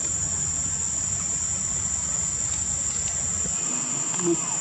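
Insects in the surrounding vegetation calling in a steady, high-pitched shrill chorus. A single brief, louder sound comes about four and a half seconds in.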